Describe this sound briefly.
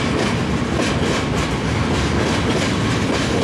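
Loaded coal train of open freight wagons rolling past: a steady rumble of wheels on rail, broken by a continual series of sharp clicks as the wheels cross rail joints.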